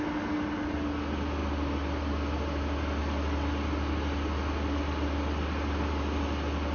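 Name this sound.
fire engine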